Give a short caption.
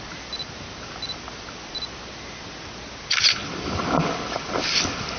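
Handling noise from a handheld camera.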